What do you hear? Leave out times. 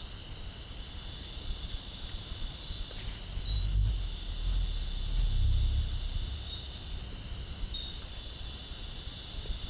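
Night insects chorusing in a steady, dense, high-pitched trill.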